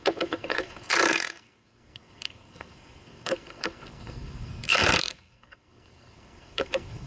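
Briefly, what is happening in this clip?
Cordless impact wrenches, a Makita XWT08 and a Milwaukee M18 Fuel 2767, hammering lag bolts into a wooden beam in short trigger bursts.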